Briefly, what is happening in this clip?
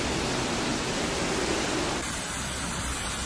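Muddy floodwater rushing in a torrent, a steady dense rushing noise.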